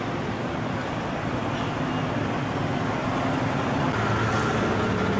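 Steady road traffic noise of passing vehicles, growing a little louder near the end.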